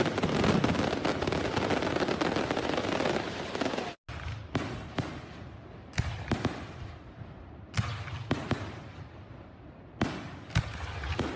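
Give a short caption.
Fireworks.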